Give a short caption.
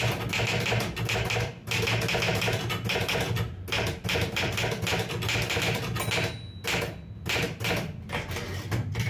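Manual typing on an Olivetti Studio 46 portable typewriter: rapid typebar strikes against the platen, in long runs broken by short pauses between lines.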